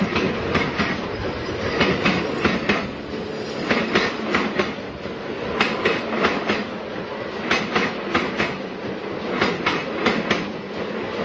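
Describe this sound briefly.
Train running along the track.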